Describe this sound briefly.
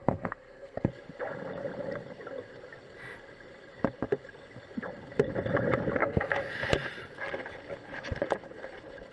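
Scuba regulator breathing underwater.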